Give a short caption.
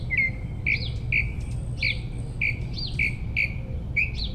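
Mockingbird singing.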